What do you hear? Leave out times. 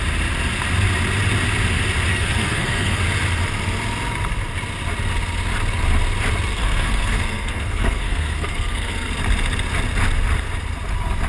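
Low motorcycle engine rumble under wind rushing over the camera's microphone, swelling and easing as the bike rides along.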